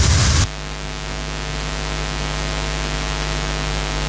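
Steady electrical hum with many faint overtones under a low hiss, the noise floor of a sound system or recording channel. A louder noisy stretch at the start cuts off suddenly under a second in.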